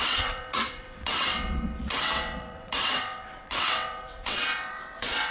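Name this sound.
hammer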